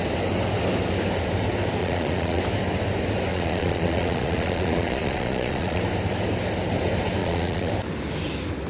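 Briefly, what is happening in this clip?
Steady rushing of river water, white water pouring over a weir, heard as an even noise with a low rumble.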